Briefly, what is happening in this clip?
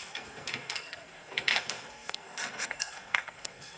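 Tableware clinking.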